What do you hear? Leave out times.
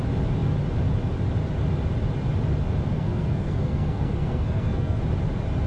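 Steady low rumble of airflow and jet engines heard inside an airliner's cockpit in flight.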